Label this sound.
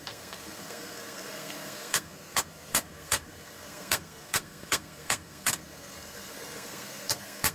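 hammer on anvil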